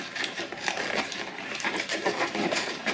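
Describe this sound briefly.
Inflated latex balloons rubbing and squeaking under the hands, with many small irregular clicks and creaks, as a short piece of twisting balloon is tied onto a round balloon.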